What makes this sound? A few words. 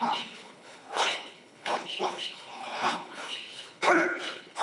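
human shout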